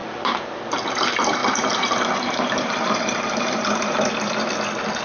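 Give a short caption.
Hot rosemary tea poured from a glass measuring cup into a plastic bottle.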